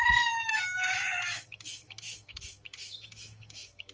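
A rooster crowing once: one long call that drops in pitch in its second half, over in about a second and a half. After it comes a quick run of short hisses, about four or five a second, from a hand-pumped spray bottle.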